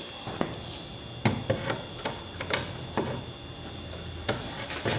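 Scattered light clicks and taps, about eight over a few seconds, of tools and wood being handled and set down on a workbench.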